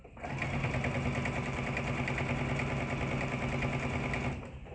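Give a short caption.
Electric sewing machine stitching a quarter-inch seam down a fabric bag handle.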